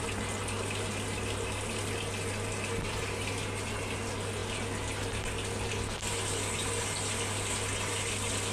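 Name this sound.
washing machine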